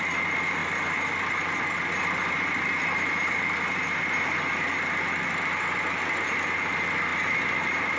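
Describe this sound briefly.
Truck-mounted borewell drilling rig running under load while drilling: a loud, unbroken machine drone with a steady high whine on top, as compressed air blows rock dust and cuttings up out of the bore.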